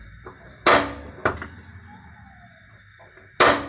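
Spark igniter of a two-burner LPG gas hob snapping twice, about three seconds apart, each sharp click followed by a softer one, as the front burner is tried without catching.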